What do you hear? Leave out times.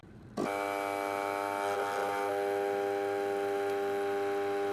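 Espresso machine's pump running as coffee pours into a mug.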